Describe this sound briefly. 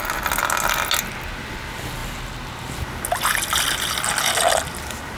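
Water poured from a plastic bottle into a sheet-aluminium vase with silicone-sealed seams, trickling and splashing in two stretches.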